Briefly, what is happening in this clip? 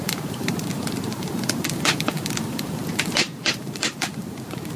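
Wood fire in a mesh-screened fire pit crackling, with sharp pops at irregular intervals, a few much louder than the rest.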